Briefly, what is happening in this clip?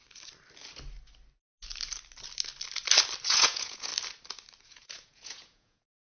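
Foil trading-card pack wrappers being torn open and crinkled by hand, in irregular crackly rustling bursts.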